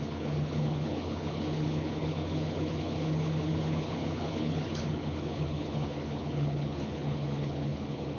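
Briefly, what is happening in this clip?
Box fan running steadily, its blades fitted with EVA foam leading-edge serrations and feather-like trailing-edge cutouts. It makes a low hum under a broad rush of air.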